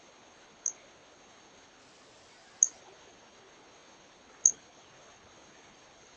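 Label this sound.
northern cardinal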